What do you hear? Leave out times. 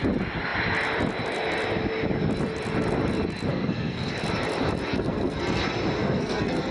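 Airbus A330-200 on final approach with its gear down, its two General Electric CF6-80E1 turbofans giving a steady, dense jet noise with faint whining tones running through it.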